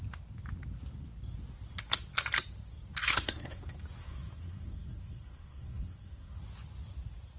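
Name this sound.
rifle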